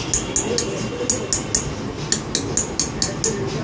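Wire whisk beating thick chocolate cake batter in a stainless steel bowl, its wires clicking against the bowl about four to five times a second. The clicks come in short runs with brief pauses and stop shortly before the end.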